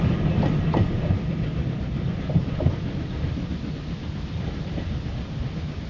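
A steam-hauled train rolling along the track: a low rumble with scattered clicks from the wheels over rail joints, slowly fading as it draws away.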